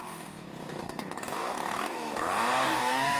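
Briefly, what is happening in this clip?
Stihl 070 single-cylinder two-stroke chainsaw at full throttle, ripping lengthwise through a large sengon log.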